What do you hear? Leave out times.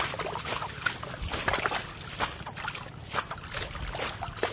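Shallow muddy water splashing and sloshing in many small, irregular splashes as feet and hands wade and grope through it.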